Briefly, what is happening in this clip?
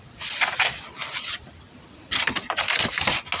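Paper page of a hand-drawn picture book being turned.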